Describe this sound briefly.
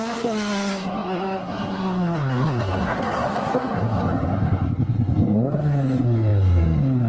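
Rally car engines at full throttle on a special stage, revving hard and climbing through the gears so the pitch rises and drops again and again with each shift.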